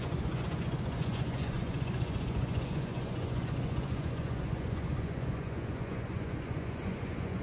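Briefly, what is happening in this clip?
Steady hum of a drone's motors with the even rushing hiss of its propellers in flight.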